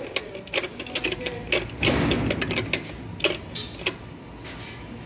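Sheet-metal hopper panel being handled into place: irregular metallic clicks and knocks, with a longer scraping clatter about two seconds in and a few more knocks a second or so later.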